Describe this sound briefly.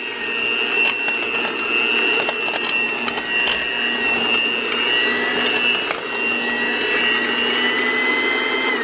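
Electric hand mixer running steadily with its beaters shredding cooked chicken breasts, a whine whose pitch dips briefly a few times under load, with a few light clicks.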